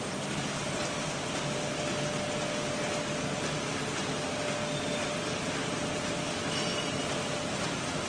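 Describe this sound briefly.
KM330 paper bag machine running, its rollers feeding a kraft paper web.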